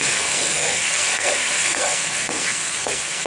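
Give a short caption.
Diced onion, garlic and tomato sautéing in hot oil in a pan, with a steady sizzle and the ticks and scrapes of a metal spatula stirring against the pan.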